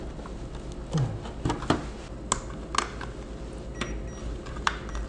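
Sharp plastic clicks and knocks from a power-supply tester and its connectors being handled and pushed onto a PC power supply's cable plugs, about seven separate clicks spread over a few seconds. A faint short high beep sounds about three and a half seconds in.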